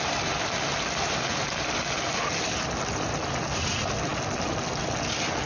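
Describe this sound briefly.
Shrimp, mushrooms and tomato sauce sizzling in a frying pan.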